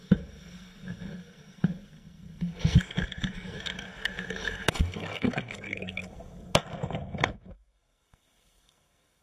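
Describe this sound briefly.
Rubbing, knocks and clicks of a GoPro in its housing on a fishing line, with wind on the microphone. A louder stretch of rushing and clatter follows as it goes into the sea.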